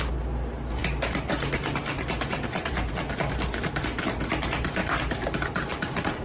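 A deck of oracle cards being shuffled by hand: a rapid run of light clicks and slaps as the cards drop from hand to hand, starting about half a second in and stopping near the end.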